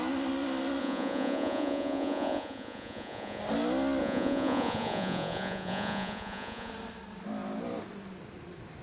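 Ford Escort Mk II rally car engine revving hard: the pitch climbs, drops when the driver lifts or shifts, and climbs again several times. It is loudest about three and a half to five and a half seconds in.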